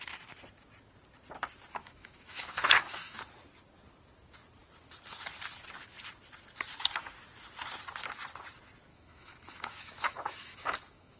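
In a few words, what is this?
book pages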